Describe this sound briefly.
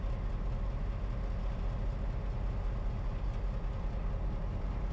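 Ore train running: a steady, low rumble of diesel locomotive engines and wheels on rail.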